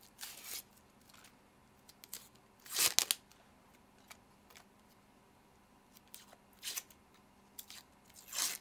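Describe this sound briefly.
Papery onion skins crackling and tearing as whole onions are peeled with a kitchen knife, in irregular short crackles with pauses between.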